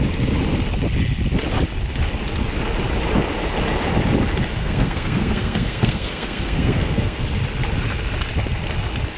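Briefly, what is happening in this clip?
Wind buffeting the microphone of a mountain bike's handlebar-mounted action camera during a downhill trail ride, mixed with the bike's tyres and rattle over the dirt and rock.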